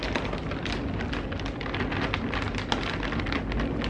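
Plastic bag of shredded mozzarella crinkling and crackling as it is handled and tipped out, a dense run of irregular small crackles.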